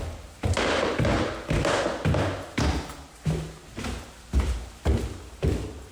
Walking up wooden stairs in cement hallway
walking up a wooden staircase with turns in a concrete stairwell Recorded with iPhone 12
footsteps, stairs, steps, walk, walking